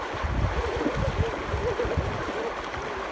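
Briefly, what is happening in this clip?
Shallow river rushing over rocks, a steady noise of running water, with splashing from feet wading through it.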